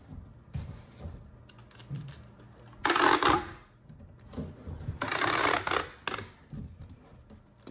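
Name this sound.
tape dispenser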